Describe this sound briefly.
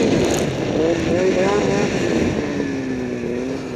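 Ski-Doo snowmobile engine revving up and down over and over.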